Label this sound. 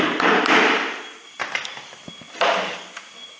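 hammer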